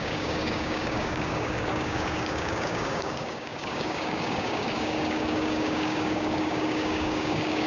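Steady rushing noise of splash-pad water jets spraying on an open ship deck, with a constant hum underneath. The noise dips briefly about three seconds in.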